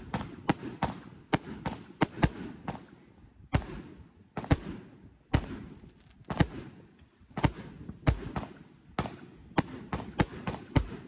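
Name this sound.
firework cake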